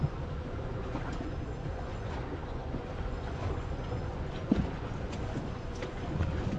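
Steady low rumble of a small fishing boat at sea, with a faint steady hum running under it and a single sharp knock about four and a half seconds in.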